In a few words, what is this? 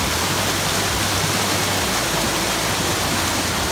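stream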